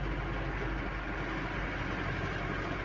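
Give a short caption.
Car engine and road noise heard from inside the cabin while driving.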